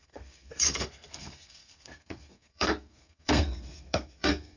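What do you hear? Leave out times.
Hand hammer striking red-hot steel clamped in a vise: sharp metal-on-metal blows, first spaced out evenly.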